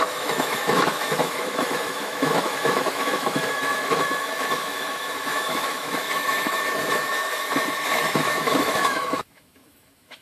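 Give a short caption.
Electric hand mixer running steadily, its beaters whipping egg whites as hot sugar syrup is added for nougat.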